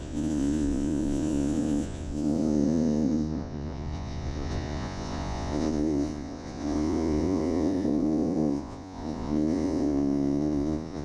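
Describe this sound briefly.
Enduro dirt bike engine heard close up from on the bike, revving up and dropping off again and again as the throttle is opened and closed over rough trail.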